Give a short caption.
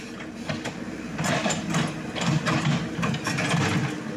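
Komatsu PC78US mini excavator working: its diesel engine runs steadily while the bucket scrapes a dirt bank, with repeated sharp knocks and clanks at irregular intervals.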